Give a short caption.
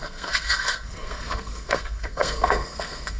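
Scattered small clicks and rustles of handling and clothing movement close to the microphone.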